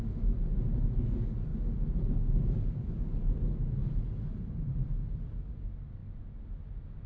Sec., Beitou Rd., Beitou Dist. - Along the track below the walk
Along the track below the walk, traffic sound